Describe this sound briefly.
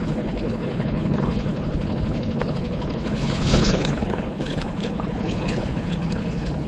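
Small outboard motor on a skiff running steadily at low speed.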